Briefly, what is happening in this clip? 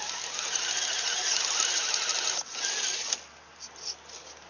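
Electric motor and gears of an Axial SCX10 radio-controlled rock crawler whining as it drives up onto a rock.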